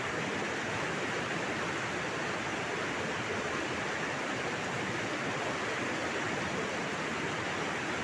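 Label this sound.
river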